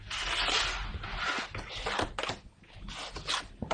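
Tarot cards being slid out of a fanned deck and across a wooden tabletop, faint swishes of card on wood with a few light taps as cards are laid down in a spread.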